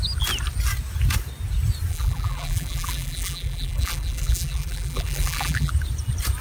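Open-air field sound: a steady low rumble of wind on the microphone, broken by a few sharp clicks or knocks, the loudest about a second in, with a brief bird chirp near the start.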